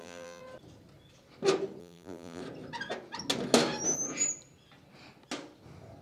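Metal grille gate and door being handled: a series of knocks and rattles, with a short high squeak about four seconds in.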